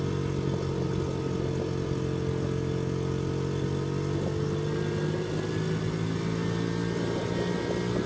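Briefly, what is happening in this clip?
Honda Z50J Monkey's small air-cooled four-stroke single-cylinder engine running under way at a steady, nearly level pitch that drifts slowly up and down.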